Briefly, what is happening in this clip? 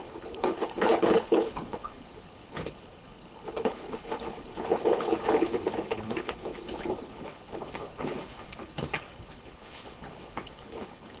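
Hands rummaging through a plastic tub of cookies and hot dog pieces.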